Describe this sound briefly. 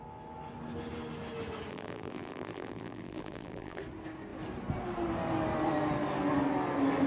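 A pack of Porsche 911 GT3 Cup race cars at racing speed, several flat-six engine notes rising and falling over one another as they pass.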